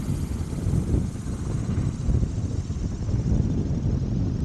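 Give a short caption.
The spinning rotor of a wind-powered car whirring as the car is pushed off and rolls on tarmac, mixed with gusty wind noise.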